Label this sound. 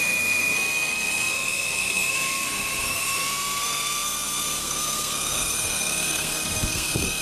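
RC helicopter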